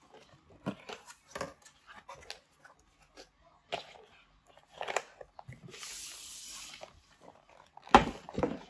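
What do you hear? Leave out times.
Cardboard packaging being handled: irregular taps and knocks of box panels, with two longer stretches of cardboard sliding and scraping as the inner box comes out of the shipping box.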